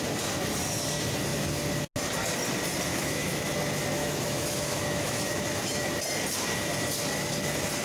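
Steady factory-floor machinery noise on a fridge/AC compressor assembly line, an even hum with a constant high whine running through it. It is broken by a split-second gap a little over one and a half seconds in.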